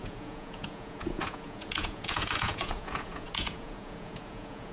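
Computer keyboard and mouse clicking: scattered single clicks, with a quick run of several keystrokes about two seconds in.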